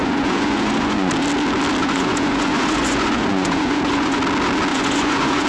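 Quad bike engine running steadily under way on a gravel track, very loud, its pitch dipping and recovering a couple of times, over a constant rush of wind and tyre noise.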